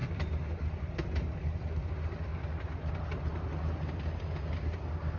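G16 miniature park train running along its 16-inch-gauge track, heard from aboard an open car: a steady low rumble with scattered sharp clicks from the wheels on the rails.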